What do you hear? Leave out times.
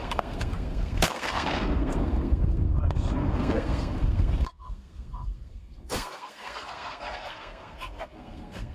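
Mallard duck call blown by a hunter to work passing mallards.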